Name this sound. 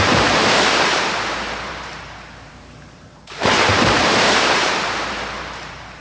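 ocean waves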